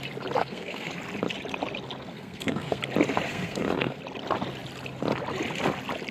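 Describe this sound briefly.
Paddle strokes splashing and water lapping against the hull of an Aqua Marina inflatable kayak as it moves along, in a repeated uneven rhythm of small splashes, with a faint steady low hum underneath.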